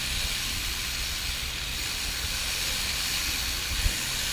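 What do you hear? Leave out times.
Pressure washer engine running steadily under a hiss of water spray.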